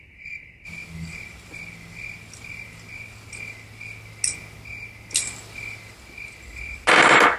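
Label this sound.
cricket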